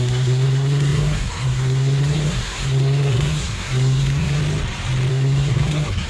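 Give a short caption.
Pickup truck's V8 engine held at high revs during a burnout.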